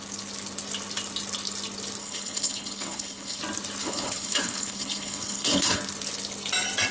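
Pişi (Turkish fried dough) sizzling in hot oil in an enamel pot: a steady hiss with fine crackling as metal tongs turn the pieces. About five and a half seconds in there is a loud, sharp clack from the tongs, with a few more clicks a second later.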